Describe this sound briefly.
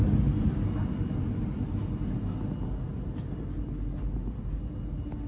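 Cabin noise inside a DB class 612 diesel multiple unit.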